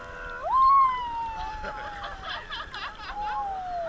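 Voices calling out in long, drawn-out notes that slide down in pitch, the loudest about a second in, over low water and wind noise on a microphone at the water's surface.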